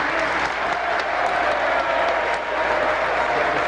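A large crowd applauding steadily, a dense sustained clapping.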